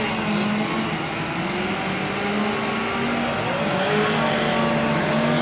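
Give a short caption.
Several small motors running together, their pitch wavering up and down continually over a steady underlying drone.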